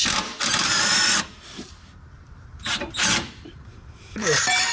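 Cordless power ratchet running in three short bursts, a whirring motor with a rattle, as it turns a rear shock mounting bolt on a Fox-body Mustang.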